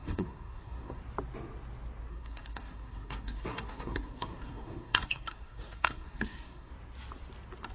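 Small clicks and scraping of a screwdriver prying plastic screw covers out of a car's tail-light surround, with a few sharper clicks about five and six seconds in.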